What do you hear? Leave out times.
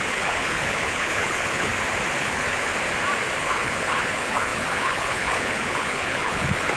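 Steady rush of stream water spilling over a low stone weir.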